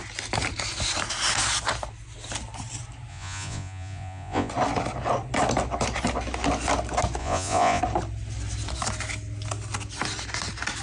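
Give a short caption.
Paper envelopes and banknotes rustling and sliding as cash is pulled out of the envelopes by hand. It comes in irregular bursts with a few sharp clicks.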